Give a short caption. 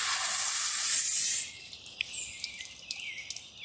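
Water spraying from a garden hose nozzle in three short bursts of hiss.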